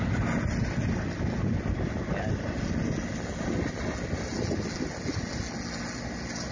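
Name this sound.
pressure washer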